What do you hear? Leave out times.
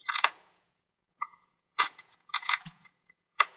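Computer keyboard keys tapped about half a dozen times at irregular intervals, short sharp clicks, while a file name is typed with a Chinese input method.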